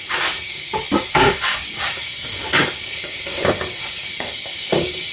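Kitchen utensil clatter: a steel knife set down on a wooden cutting board and a pot lid lifted off a pot, a string of separate sharp knocks and clinks, the loudest about one and a half seconds in.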